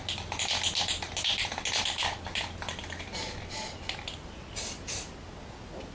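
Rust-Oleum camouflage spray-paint can being shaken, its mixing ball rattling rapidly for about three seconds, then a few scattered clicks. A little past halfway come two short hisses, short bursts of spray.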